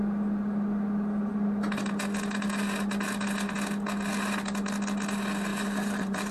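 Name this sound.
welder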